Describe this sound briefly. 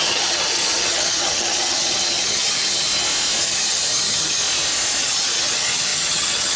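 Abrasive chop saw cutting through a steel exhaust pipe with a loud, steady grinding whine.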